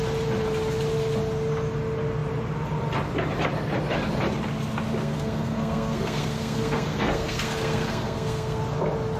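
Hitachi Zaxis 210 amphibious excavator running steadily, its diesel engine and hydraulics working the arm and bucket through brush, with a steady whine on top. Branches and brush crack and snap now and then.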